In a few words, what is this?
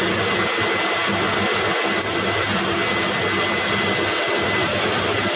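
vacuum cleaner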